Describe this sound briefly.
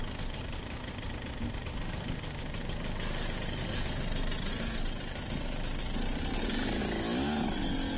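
Enduro dirt bike engines running on a rocky trail, the revs rising and falling as the throttle opens and closes.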